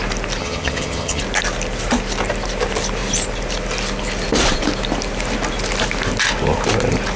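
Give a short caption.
Abyssinian cat licking a liquid treat squeezed from a hand-held tube: soft licks and small clicks at irregular intervals, a few of them louder, over a faint steady hum.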